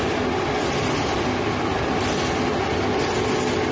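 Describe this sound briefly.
A vehicle engine being revved with the air-conditioning running.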